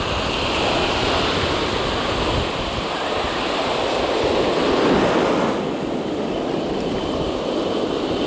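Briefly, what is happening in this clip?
Ocean surf breaking and washing up a sandy beach, rising in surges, with wind buffeting the microphone.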